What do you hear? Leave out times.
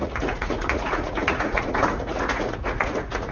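A small audience applauding.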